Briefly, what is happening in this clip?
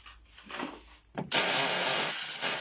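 SDS hammer drill with a 16 mm masonry bit hammer-drilling into a concrete floor, in two bouts.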